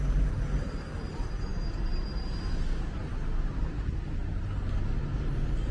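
Road traffic on a busy town street: a steady low rumble of passing vehicles.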